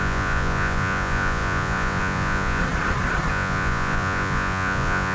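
Steady background noise: a low hum with hiss, with no distinct events.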